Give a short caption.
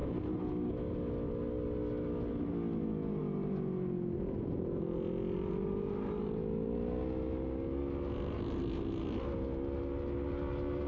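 A motorcycle engine running while riding in traffic.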